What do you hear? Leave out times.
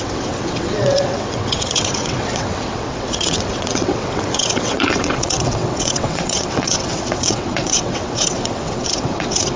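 Paring knife cutting through fresh celery stalks held in the hand: faint, crisp, irregular clicks and snaps as the pieces are sliced off and drop onto a metal tray.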